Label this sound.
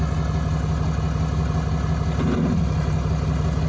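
diesel engine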